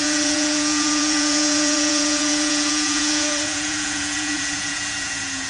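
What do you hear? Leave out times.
CNC wood router spindle whining steadily while its bit cuts into a wooden board, with a high rasping cutting noise and a low hum underneath.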